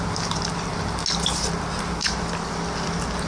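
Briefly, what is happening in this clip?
Close-up chewing of a crisp vegetable salad.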